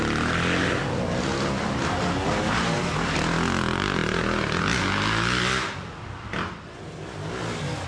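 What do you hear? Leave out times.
Several dirt bike engines revving up and down as riders pass one after another through a tight corner, with the engines rising and falling in pitch.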